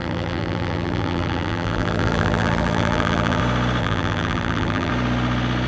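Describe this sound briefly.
Bobcat Toolcat 5600's turbo diesel engine running at low revs while the machine manoeuvres.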